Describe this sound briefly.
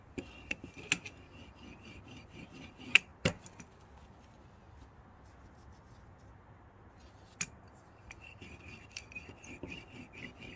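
Soft rubbing and light taps of fingers handling thin dough circles and scraps on a floured wooden board, with a few sharp clicks.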